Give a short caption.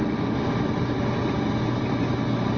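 Sport motorcycle engine running at steady revs while cruising, with wind rush.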